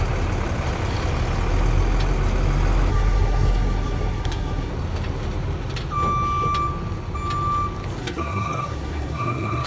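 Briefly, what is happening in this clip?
Dump truck's backup alarm beeping at an even pace as the truck reverses with a chip spreader on its tailgate, over the steady low running of its diesel engine.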